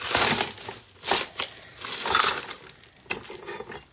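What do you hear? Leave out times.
Plastic stretch wrap being slit and torn off a bundle of aluminum bar stock, crinkling and crackling irregularly. Now and then there is a sharper knock of the metal pieces.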